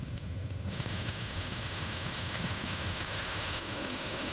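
Chopped red amaranth greens (lal shak) dropped into hot oil with fried garlic and green chilli in a wok, breaking into a loud, steady sizzle about a second in.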